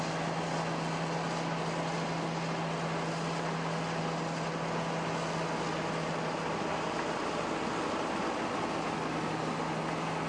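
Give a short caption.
Caterpillar D8K crawler tractor's diesel engine running steadily under load as it tows a loaded 463G scraper across the ground.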